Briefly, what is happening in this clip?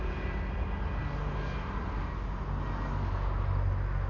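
Steady low background rumble throughout.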